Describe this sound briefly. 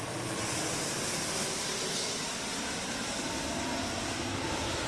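Jet airliner engines on final approach flying low overhead.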